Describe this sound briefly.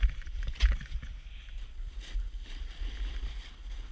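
Snowboard sliding through snow, a steady hiss of board on snow over low wind rumble on the action-camera microphone.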